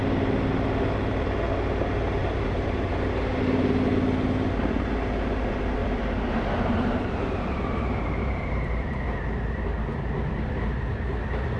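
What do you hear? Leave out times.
Adventure motorcycle's engine running while riding a gravel road.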